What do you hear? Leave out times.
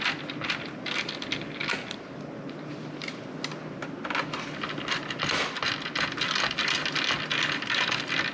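Small screwdriver driving the little screws back into a laptop's chassis.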